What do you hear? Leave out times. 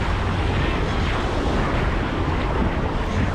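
Small waves breaking and washing up a sandy shore, with wind rumbling on the microphone.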